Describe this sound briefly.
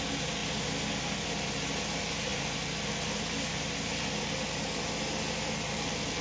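BE flat surface cleaner hissing steadily as its spinning high-pressure jets blast block paving, over the steady running of the pressure washer's engine.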